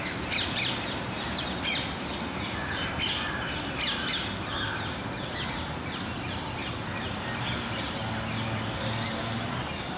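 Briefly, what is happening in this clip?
Wild birds chirping, with many short, high calls scattered through.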